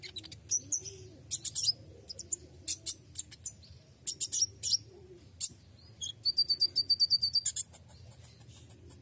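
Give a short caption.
Male sunbird singing vigorously: a long run of quick high chirps, whistles and rapid trills, packed with varied phrases.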